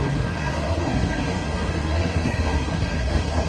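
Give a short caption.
Norfolk Southern coal hopper cars rolling past at steady speed: a continuous rumble of steel wheels on the rails, with a faint, steady, high-pitched squeal above it.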